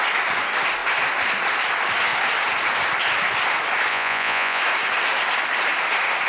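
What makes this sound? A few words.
applause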